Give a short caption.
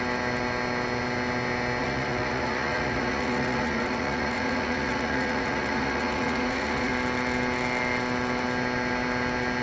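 Electric motor and propeller of an EP Falcon 3 radio-controlled plane in flight, picked up by its onboard camera: a steady whine held at one pitch, over a hiss of rushing air.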